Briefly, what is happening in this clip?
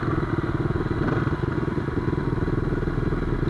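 Dirt bike engines idling steadily.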